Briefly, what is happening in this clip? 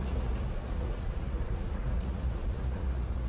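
Morris Vermaport passenger lift car travelling down its shaft: a steady low rumble, with about half a dozen short high-pitched squeaks spread through it.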